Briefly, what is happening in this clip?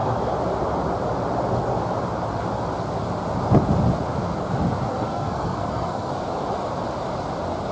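Outdoor noise of construction machinery with indistinct voices.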